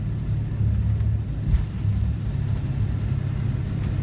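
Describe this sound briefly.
Cabin noise of a McDonnell Douglas MD-88 on its takeoff roll, heard from a forward seat: the rear-mounted Pratt & Whitney JT8D turbofans at takeoff thrust over a heavy rumble of the wheels on the runway.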